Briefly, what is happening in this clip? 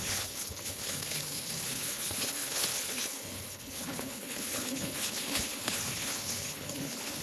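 Bees buzzing close by, the flight drone rising and falling in pitch as they fly around, with the rustle and crackle of dry grass being handled.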